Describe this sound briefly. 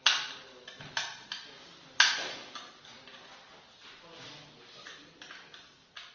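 Small clicks and taps of 3D-printed plastic parts being handled and bolted together.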